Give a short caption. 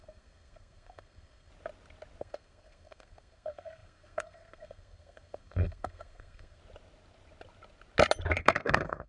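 Muffled underwater sound picked up through an action camera's waterproof housing: a quiet wash of water noise with scattered small clicks and crackles.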